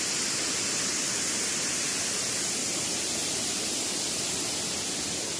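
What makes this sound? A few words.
waterfall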